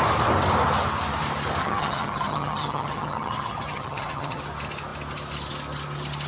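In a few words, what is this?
motorboat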